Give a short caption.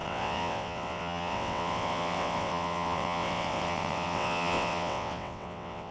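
Radio-controlled car's motor and drivetrain whining as it drives, the pitch rising and falling with throttle, over the rattle of its tyres on the ground.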